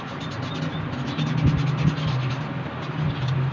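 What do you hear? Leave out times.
Fast, rhythmic scraping of sandpaper on the steel shaft of an electric fan motor's rotor, rubbing off rust so the tight shaft can be freed from its bushing. A knock opens it, and a faint low hum runs underneath.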